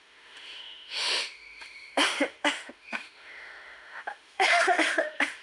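A woman with a head cold coughing into her hand: a few short coughs, then a louder fit of quick coughs about four and a half seconds in.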